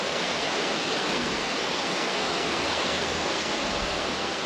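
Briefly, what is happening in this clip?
Steady, even hiss of forest ambience.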